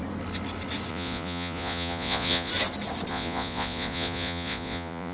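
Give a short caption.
Flat paintbrush scrubbing oil paint onto rough-textured paper, a dry scratchy rubbing made of quick back-and-forth strokes.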